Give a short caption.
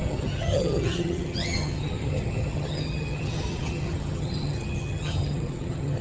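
Several birds calling: scattered short, high chirps and whistles.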